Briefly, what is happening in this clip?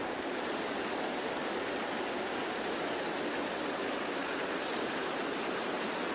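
Running water: a steady, unbroken rushing with no pauses or changes.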